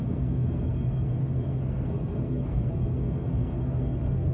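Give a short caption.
Steady drone of an ATR72-600's Pratt & Whitney PW127 turboprop engine and propeller, heard from inside the cabin right beside the engine. The engine is at low taxi power, with a strong, even low hum.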